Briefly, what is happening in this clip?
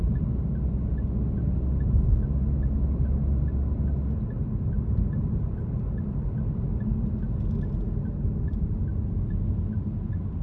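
Car driving in traffic, heard from inside: a steady low rumble of engine and road noise.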